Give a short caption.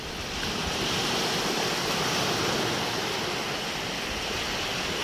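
Small sea waves breaking and washing over a pebble and rock beach.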